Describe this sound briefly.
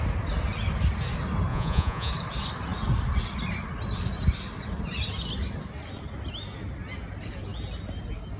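Metro X'Trapolis electric train pulling away, its low rumble fading as it draws off, while small birds chirp.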